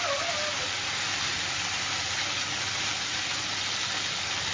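Marinated meat pieces sizzling steadily in hot oil in a frying pan.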